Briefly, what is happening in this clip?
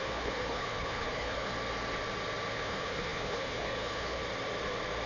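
CNC machine running a laser-diode engraving pass on wood.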